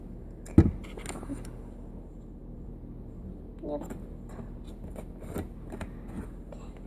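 Plastic glue jug and its screw cap being handled on a table: a few sharp knocks, the loudest about half a second in, then lighter taps and rustles, over a steady low hum.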